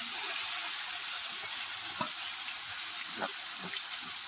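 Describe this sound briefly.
Marinated chicken pieces sizzling steadily as they fry in hot oil in a metal pot.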